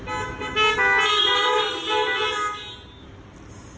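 Several car horns honking together in a sustained chorus, more joining about a second in, then dying away after about three seconds. It is a drive-in congregation honking its amen at the end of a sermon.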